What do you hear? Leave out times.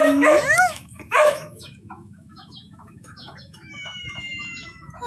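A dog barking and yelping.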